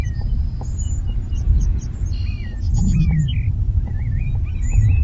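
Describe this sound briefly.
Small birds calling and singing.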